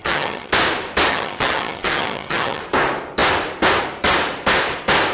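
A white plastic-headed roofer's mallet strikes a folded seam in painted sheet-steel roofing about fifteen times in quick, even succession, roughly two blows a second. Each blow is a sharp metallic bang with a brief ring. The blows are beating the seam open to reveal what was hidden under the fold.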